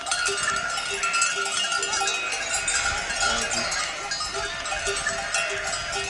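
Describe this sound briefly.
Livestock bells on a flock of sheep and goats, ringing again and again in short clanks.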